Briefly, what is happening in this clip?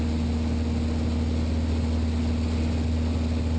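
Piper Warrior's four-cylinder engine and propeller droning steadily in flight, heard inside the cockpit.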